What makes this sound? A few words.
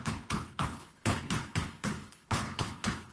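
basketball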